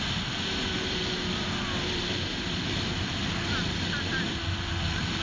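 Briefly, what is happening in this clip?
Honda CBR600RR inline-four engine running at highway speed under heavy wind noise on the camera microphone.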